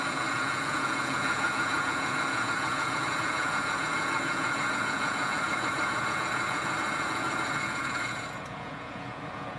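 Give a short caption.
Metal lathe boring out the inlet of a BMW N54 turbocharger compressor housing, the boring bar's cut giving a steady high-pitched squeal over the running lathe.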